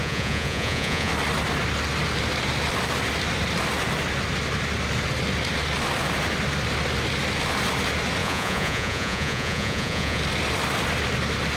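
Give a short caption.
Engines of stunt vehicles racing round the wall of a well-of-death drum.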